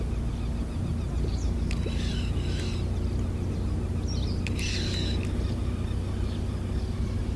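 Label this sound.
animal calls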